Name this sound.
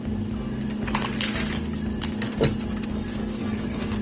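knife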